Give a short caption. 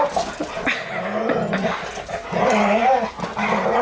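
Two dogs playing rough together, giving short repeated barks and yips. It starts almost quiet and builds.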